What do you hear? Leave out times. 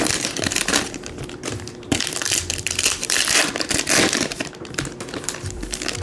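Foil trading-card pack wrappers crinkling as they are opened and handled, in repeated bursts with short pauses between.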